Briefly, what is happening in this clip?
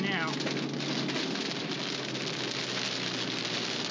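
Heavy rain pelting the roof and windscreen of a four-wheel drive, heard from inside the cab over the steady hum of its engine as it drives.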